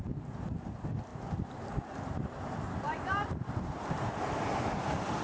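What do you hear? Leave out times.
Wind buffeting the microphone of a camera on a moving bicycle: a loud, continuous rumble with no break.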